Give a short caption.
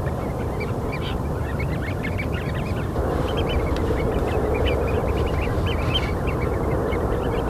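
A flock of oystercatchers and gulls calling: many short, high piping calls over a steady low background noise and a faint steady hum.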